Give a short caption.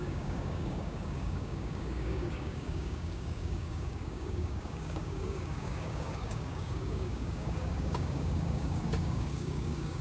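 Steady low rumble of street traffic.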